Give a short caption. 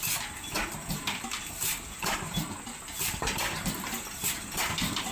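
Old Ruston Hornsby single-cylinder horizontal diesel engine being hand-cranked into life.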